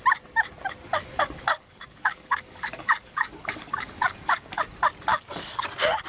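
A woman laughing hard in a long run of short, high-pitched pulses, about four a second.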